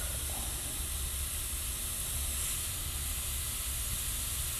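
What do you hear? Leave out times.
Gravity-feed airbrush hissing softly as it sprays fine detail.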